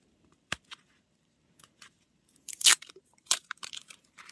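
Clear tape and tape-coated paper being handled while a paper squishy is wrapped: scattered sharp clicks and crinkles, with one short loud rasp about three seconds in.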